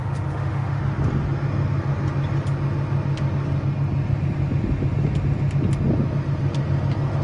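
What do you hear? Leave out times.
Tractor engine running steadily under load, heard from inside the cab, while it powers a grain cart's unloading auger moving soybeans into a grain trailer.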